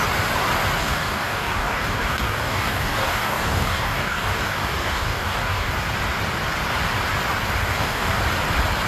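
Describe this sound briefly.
Small waves breaking and washing up a sandy shore, a steady hiss of surf, with a low fluttering rumble of wind on the phone's microphone.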